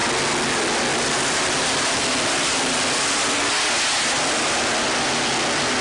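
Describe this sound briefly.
A pack of dirt-track sport modified race cars running their V8 engines hard around the oval: many overlapping engine notes rising and falling together in a loud, continuous din.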